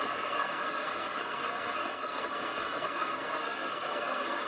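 Steady hiss of analogue video static from an old tape recording, with a brief dropout near the end.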